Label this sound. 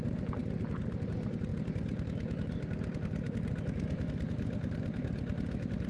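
walking tractor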